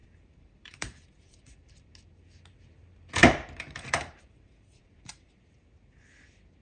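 Hand and marker handling on a tabletop: a few light clicks and taps, then a louder knock with a short rustle about three seconds in, as a hand is laid flat on the table.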